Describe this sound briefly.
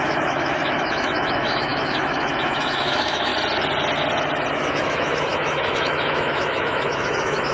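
Old tractor engine running loud and steady, with the engine of a backhoe loader working alongside.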